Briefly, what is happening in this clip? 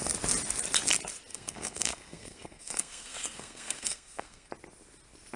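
A small inflatable boat being paddled on still water.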